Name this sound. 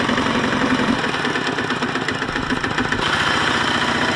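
tractor engine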